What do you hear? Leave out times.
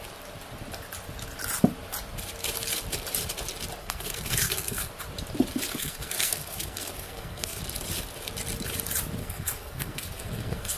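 Several people chewing crunchy potato chips in quick succession, a dense, irregular crunching and crackling.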